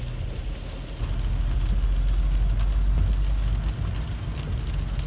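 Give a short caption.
Car driving on a wet road in rain, heard from inside the cabin: a deep, uneven rumble of road and engine noise that swells and eases a couple of times.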